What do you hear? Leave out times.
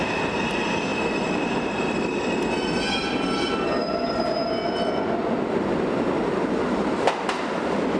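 Subway trains running through an underground station.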